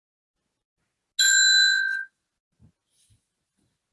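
A single bright bell-like ding about one and a half seconds in, a high chime with a few ringing tones that fades out within about a second.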